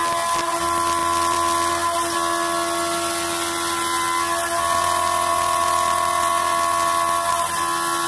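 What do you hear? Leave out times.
CNC vertical milling machine cutting an aluminium block with an end mill under coolant spray.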